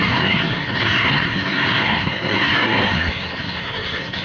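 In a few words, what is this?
scooter engine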